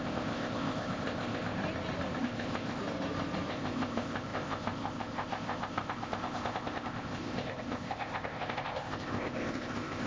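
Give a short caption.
Diesel engines and hydraulics of large tracked excavators, a Cat 385BL and a Komatsu, running steadily under load while digging.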